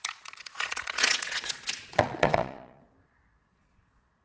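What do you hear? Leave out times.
Lux Purple Lotus soap wrapper being unwrapped by hand, a long run of crinkling and tearing as the wrapper is peeled off the bar.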